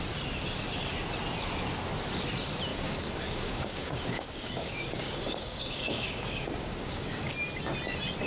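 Birds chirping over a steady outdoor background hiss, with a series of light taps and clinks from about three and a half seconds in.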